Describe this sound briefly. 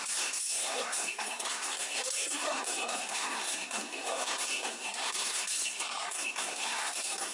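Multihead weigher counting single wrapped candies: a dense, continuous metallic clatter of its stainless-steel chutes and hoppers as the candies slide and drop through them, over a faint steady hum.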